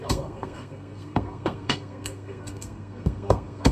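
A steel Chinese cleaver chopping cooked chicken on a thick round wooden chopping block: about ten sharp strikes at an uneven pace, with a pause about a second in before a quicker run of blows.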